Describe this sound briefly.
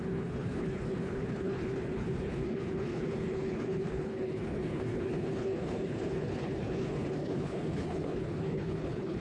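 Airbus A380's four turbofan engines running at taxi power as the airliner rolls past.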